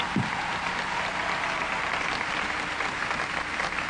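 Large audience applauding steadily, dense clapping, with one brief louder sound about half a second in.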